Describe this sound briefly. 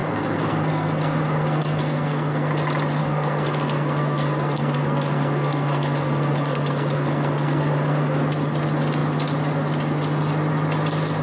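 A motor vehicle's engine running steadily at low revs, with a near-constant hum. Many sharp, irregular clicks from the skiers' pole tips striking the asphalt as a pack of roller skiers double-poles past.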